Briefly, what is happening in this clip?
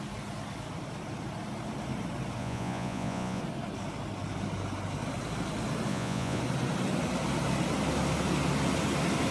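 Heavy-haulage lorry's diesel engine running at low revs as it pulls a long trailer slowly past.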